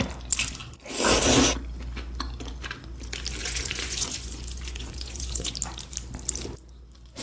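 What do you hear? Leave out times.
Slurping of black bean sauce noodles.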